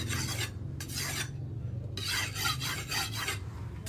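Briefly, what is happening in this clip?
Machete blade, forged from an old tractor disc plough, stroked rapidly back and forth on a whetstone: a dense, rhythmic scraping of steel on stone.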